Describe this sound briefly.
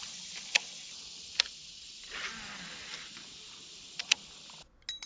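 Steady high hum of insects in woodland by the water, broken by a dozen or so sharp single clicks.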